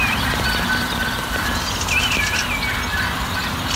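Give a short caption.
Small birds chirping and twittering in short, repeated calls, faint, over a low steady rumble of outdoor background noise.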